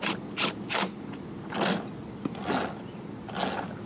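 Clacks and scrapes of hand-fitting a lawn mower wheel and its washers onto the axle: about six irregular knocks, the loudest about a second in.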